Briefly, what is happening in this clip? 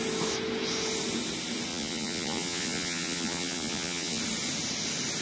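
Steady machinery noise of a working milking parlor: a constant hiss with a faint low hum.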